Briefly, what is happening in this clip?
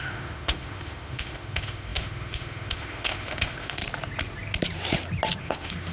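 Pestle pounding garlic cloves and red chillies in a wooden mortar.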